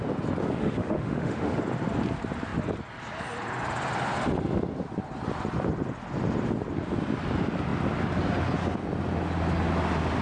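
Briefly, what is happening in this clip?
Road traffic on a busy multi-lane road: cars and trucks driving past with engine and tyre noise, and wind on the microphone.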